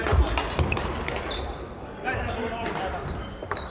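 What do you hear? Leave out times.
Badminton rally: sharp racket strikes on the shuttlecock and footfalls on the court floor, with hits from neighbouring courts and hall chatter behind.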